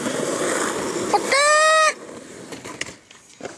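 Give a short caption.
Skateboard wheels rolling on asphalt, with a few sharp clacks of the board.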